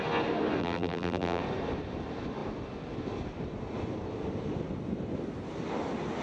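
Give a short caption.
Jet roar from the four CFM56-5C turbofans of an Airbus A340-300 at climb thrust just after takeoff.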